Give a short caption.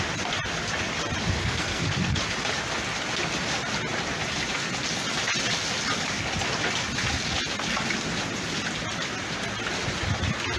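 Heavy downpour mixed with hail: a steady dense hiss of rain, peppered with many small sharp ticks of hailstones striking.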